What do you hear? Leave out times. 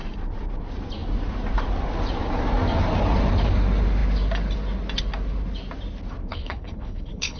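Sharp metal clicks and clinks of a long-shafted screwdriver turning screws on a scooter's aluminium throttle body.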